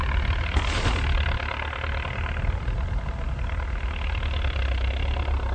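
Belarus 1025 tractor's turbocharged diesel engine running steadily under load as it pulls a field implement, heard from across the field. A brief hiss comes about a second in.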